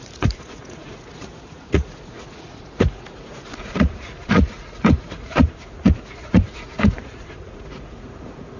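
A wooden digging pole striking down into hard, dry soil. There are a few scattered thuds, then a run of seven strikes at about two a second, each a short dull knock.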